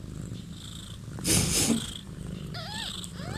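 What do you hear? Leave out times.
A cat purring steadily, a low continuous rumble, with a few short high squeaks and soft clicks here and there.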